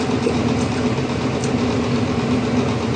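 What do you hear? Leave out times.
Steady low mechanical hum of a running motor, holding several level tones.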